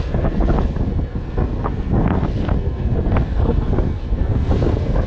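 Wind buffeting the microphone aboard a boat at sea: a heavy, continuous rumble broken by irregular knocks and splashes.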